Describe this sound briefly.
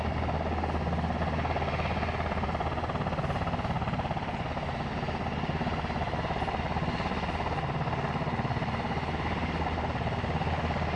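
UH-60 Black Hawk helicopters running on the ground, a steady, unbroken turbine and rotor sound with a low, even beat.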